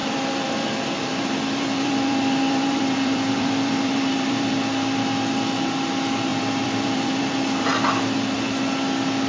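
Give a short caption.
Amada Vipros 357 Queen CNC turret punch press running.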